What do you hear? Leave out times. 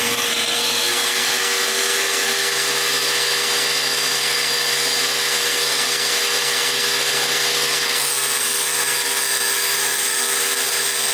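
Table saw with a 3/8-inch dado stack spinning up and running steadily.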